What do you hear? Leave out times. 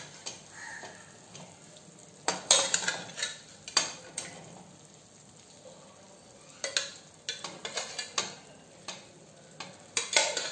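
A spoon scraping and knocking against a pan while beef pieces are stirred through a wet masala, in irregular strokes over a faint sizzle.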